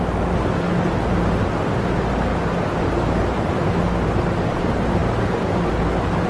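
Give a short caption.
Steady rushing noise like running water, even throughout.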